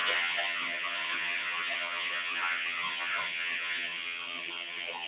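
Steady rushing of a rocky stream and its small cascades, running high with rainy-season water.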